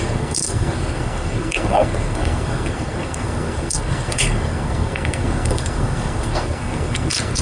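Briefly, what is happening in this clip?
Small plastic and metal parts of a Nikon Coolpix AW110 clicking and tapping as the camera's rear plate and screen assembly are pried up and lifted out by hand.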